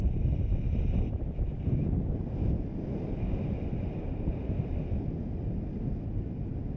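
Airflow buffeting a harness-mounted action camera's microphone during paraglider flight: a loud, steady rush of wind noise. A faint high tone fades in and out several times over it.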